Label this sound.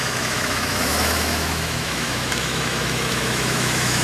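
car engine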